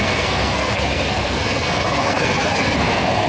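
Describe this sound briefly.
Electric-hauled express train with LHB coaches running through a station at high speed. A deep low hum comes in first as the locomotive approaches and passes.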